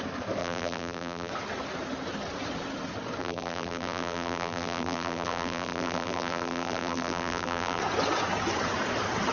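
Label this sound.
stream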